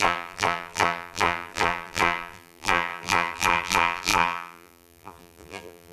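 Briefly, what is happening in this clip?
Kitchen knife chopping celery.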